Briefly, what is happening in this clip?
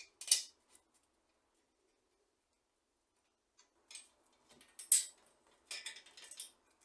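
Small steel bicycle parts and a tool clinking and clicking against the rear axle as a stamped chain adjuster and axle nut are fitted on the hub. Two sharp clinks come early.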